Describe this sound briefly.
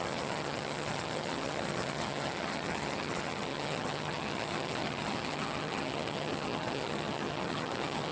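Steep creek cascading as white water over rocks: a loud, steady rush of falling water.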